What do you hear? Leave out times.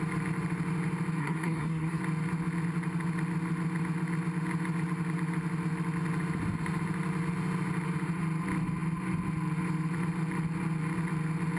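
Gaui 500X quadcopter's four electric motors and propellers buzzing steadily in flight, heard close up from a camera on the frame.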